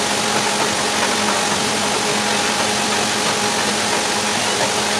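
Steady mechanical hum, with a faint hiss under it, holding level and pitch without change.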